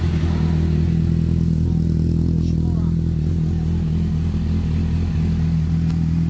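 Honda CBR1000RR's inline four-cylinder engine idling steadily through a Yoshimura exhaust, at an even pitch and level, running again after its repair.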